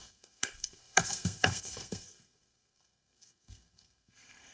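Handling noise from a phone being picked up and set back in place: a quick run of clicks, knocks and rubbing in the first two seconds, then a single knock. A faint rustling follows near the end.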